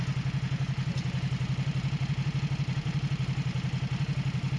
Sound effects > Other mechanisms, engines, machines
puhelin clip prätkä (7)
Supersport, Motorcycle, Ducati